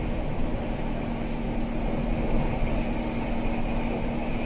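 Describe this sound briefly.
Cabin noise of a luxury coach driving at speed: a steady drone of engine and tyres.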